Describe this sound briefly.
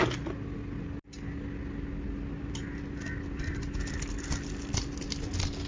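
Utility-knife blade cutting into dry bars of soap, shaving off small cubes and flakes with irregular crisp crunches and crackles. A steady low hum runs underneath.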